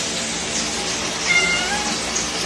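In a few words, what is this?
cat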